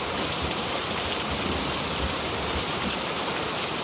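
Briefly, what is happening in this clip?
Steady rain falling.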